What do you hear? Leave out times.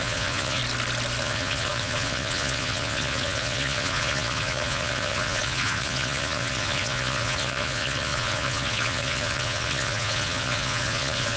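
Steady rush of moving water heard underwater in a pond, with a constant low hum beneath it.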